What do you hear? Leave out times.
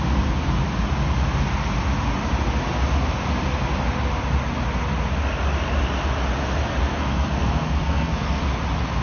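Heavy toll-road traffic of trucks, buses and cars passing on wet asphalt: a steady, loud drone of engines and tyres.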